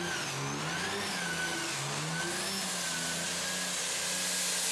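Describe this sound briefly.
1949 Ford F1 pickup's twin-turbo diesel engine revving hard during a burnout.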